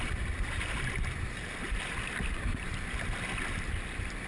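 A person wading across a shallow river, water sloshing and splashing around the legs in uneven strokes over the flow of the current.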